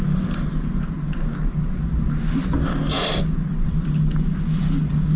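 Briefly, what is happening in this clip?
Small metal clicks and clinks of screws and hand tools being picked up and handled on a towel-covered bench.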